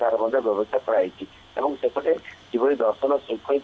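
Speech only: a reporter talking over a telephone line, the voice thin and narrow.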